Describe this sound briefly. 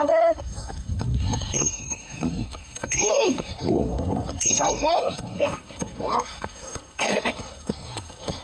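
Running footsteps on a tarmac path and wind rumbling on a handheld phone microphone.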